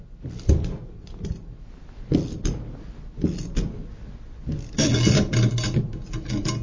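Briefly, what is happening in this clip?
A hand ratchet wrench tightening the nut on a threaded-rod bearing puller, pressing a new sealed bearing onto a steel shaft: scattered clicks and metal-on-metal scraping.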